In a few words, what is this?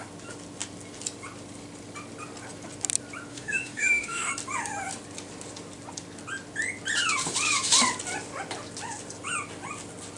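puppy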